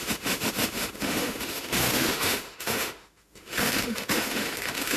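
Plastic mailer bag and clear plastic garment wrapping crinkling and rustling as a package is opened and a hoodie is pulled out. The crinkling is loudest about two seconds in, with a short silent break about three seconds in.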